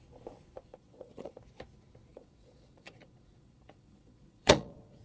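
Whirlpool refrigerator's plastic front grill being fitted onto its metal grill clip: scattered light plastic clicks and taps, then one loud knock about four seconds in as it is pushed home.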